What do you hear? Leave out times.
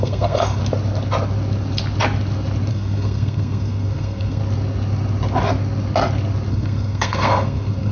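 A spoon clicking and scraping against a nonstick pan as chicken pieces are turned in their broth, a dozen or so light knocks.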